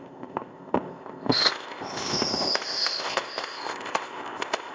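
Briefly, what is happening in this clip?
New Year's fireworks going off all around: a steady scatter of bangs and crackling, with several whistling rockets whose whistles slide down in pitch.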